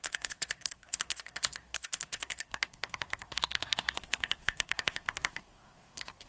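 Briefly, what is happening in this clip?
Fast typing on a Keychron Q3 TKL mechanical keyboard fitted with blue clicky switches, put in without lubrication.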